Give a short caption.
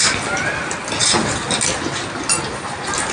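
Eating sounds from sambar-soaked vadas eaten by hand out of steel bowls: soft wet squishing and slurping with scattered short smacks.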